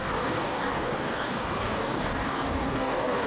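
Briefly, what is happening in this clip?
Electric go-kart motor whining from onboard while racing, its pitch rising and dipping with speed through the corners, over the steady rumble and rattle of the kart running on the track.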